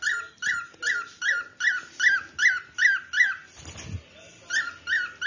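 Cockatiel chirping a fast run of short, repeated call notes, about two and a half a second, each note rising then falling. The calls stop briefly about three and a half seconds in, where a soft bump is heard, then start again.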